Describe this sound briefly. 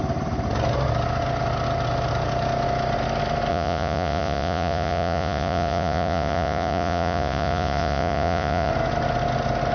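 An engine running steadily at an unchanging pitch.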